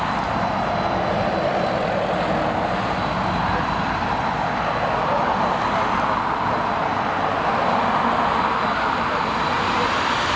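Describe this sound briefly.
Jet engines of a Boeing 777 airliner running on the runway.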